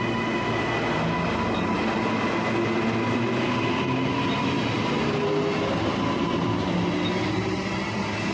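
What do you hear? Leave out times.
A Queensland Rail NGR electric multiple-unit train pulling out of the platform close by.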